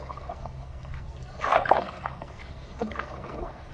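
Kayak paddle strokes splashing through lake water: a louder stroke a little under two seconds in and a softer one about a second later.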